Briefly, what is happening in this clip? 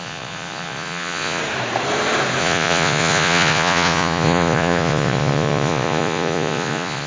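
Renault 5 GT Turbo rally car's turbocharged four-cylinder engine running hard as the car approaches and passes close by, sliding on the snowy road with a rush of tyre noise.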